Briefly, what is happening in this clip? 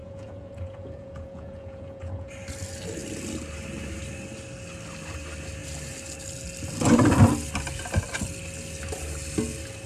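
Dishes being washed by hand in a stainless-steel sink: scrubbing with a few separate clinks.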